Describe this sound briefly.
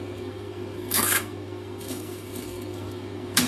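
Packaging being handled and pulled off a new air fryer.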